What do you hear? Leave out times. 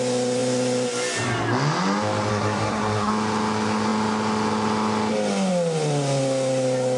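Portable fire pump engine running hard at high revs.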